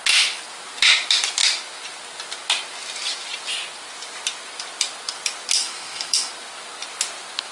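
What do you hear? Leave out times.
Hands handling a plastic LED tube camping lamp: a series of sharp plastic clicks and knocks, several loud ones.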